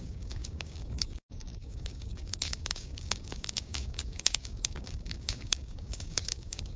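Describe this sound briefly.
Wood fire crackling: a dense run of small pops and snaps over a low rumble.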